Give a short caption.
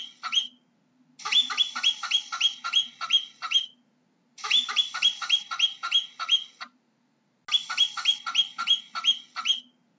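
Marmot alarm whistles: sharp, high calls given in quick bouts of eight to ten, each call dropping slightly in pitch.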